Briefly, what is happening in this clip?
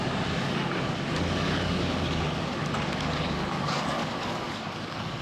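2007 Lexus GX470's 4.7-litre V8 running at low revs as the SUV crawls past and climbs away over slickrock.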